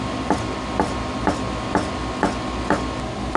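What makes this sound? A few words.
knife chopping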